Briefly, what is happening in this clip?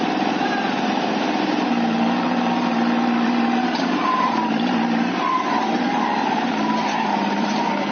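Diesel tractor engines running hard under full load as a New Holland 5620 and a Mahindra Arjun 555, chained together, pull against each other in a tug-of-war.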